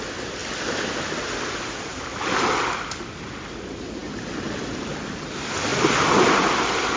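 Sea waves breaking, swelling twice: briefly about two and a half seconds in, and longer and louder near the end.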